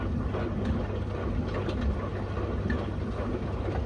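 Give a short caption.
Miele W1 front-loading washing machine drum tumbling a wet load of laundry, with sloshing water over a steady low hum.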